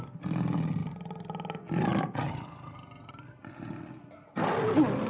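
A lion roaring several times in a row, the last roar the loudest, near the end.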